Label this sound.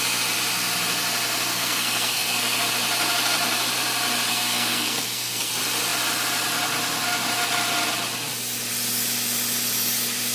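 belt grinder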